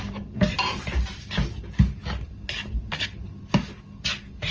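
A spatula stirring dry flour mix in a plastic mixing bowl: repeated soft scraping strokes, about two a second.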